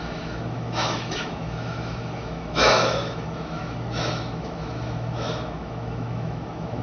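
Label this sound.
breathing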